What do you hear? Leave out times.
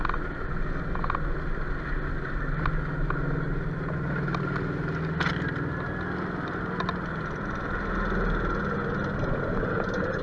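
Bobsled roller coaster car being hauled up the lift hill, heard from the rider's seat: a steady mechanical whine over a rumble.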